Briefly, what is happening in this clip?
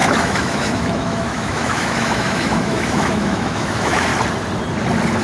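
Steady outdoor wind and water noise at a shoreline, with wind buffeting the microphone.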